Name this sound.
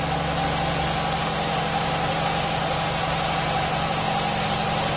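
van engine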